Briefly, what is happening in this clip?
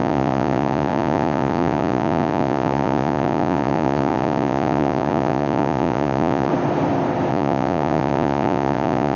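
JR West 115 series electric train standing at a platform, its underfloor equipment giving a steady hum with a constant tone.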